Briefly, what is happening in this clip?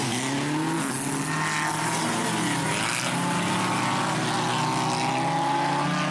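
A pack of Bilcross race cars racing close together, several engines at once revving up and down, their notes rising and falling over one another.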